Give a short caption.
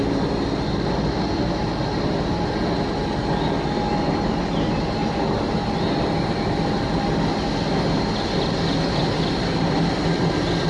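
Viscose Company 0-4-0 steam locomotive No. 6 approaching under steam, its distant working sound growing slowly louder as it nears.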